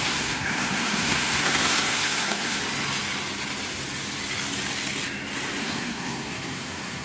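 Plastic stretch film being pulled off a hand-held roll and wrapped around a machine, a steady hissing crackle that is loudest about two seconds in, over a low steady hum.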